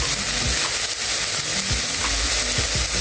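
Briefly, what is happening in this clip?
Chopped onions frying in oil in a stainless steel pot, sizzling steadily, while a wooden spoon stirs them with frequent short knocks and scrapes against the pot.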